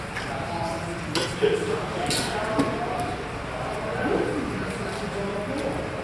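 Practice longswords striking each other a few times, sharp metallic clacks, one near the middle with a short ring, over low background talk.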